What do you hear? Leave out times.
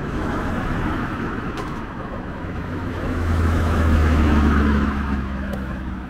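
Two cars passing on a street one after the other: tyre noise and engine hum swell and fade.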